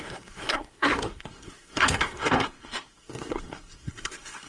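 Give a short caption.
A wooden board being moved and things handled against a block-built bread oven: scraping and several sharp knocks and clatters.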